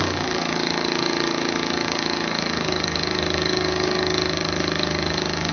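Small homemade double-acting oscillating (wobbler) engine running fast and steady, a rapid even chatter from its piston and ports. Its speed shifts slightly about half a second in and again around two and a half seconds in.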